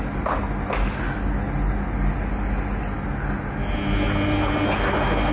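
Samsung front-load washing machine starting its cycle after the start button is pressed: two soft clicks about half a second in, then a steady hum with a low rush sets in about three and a half seconds in.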